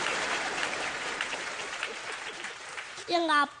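Studio audience applauding, fading away over about three seconds.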